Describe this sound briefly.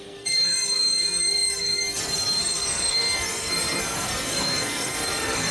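Sliding table of a Martin sliding table saw rolling along its rails as it is pushed forward with a plywood sled on it.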